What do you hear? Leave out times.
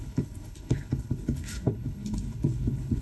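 Black colored pencil scratching faintly across paper in many quick, irregular shading strokes.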